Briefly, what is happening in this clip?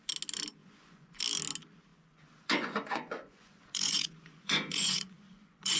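Hand ratchet wrench being worked in short strokes.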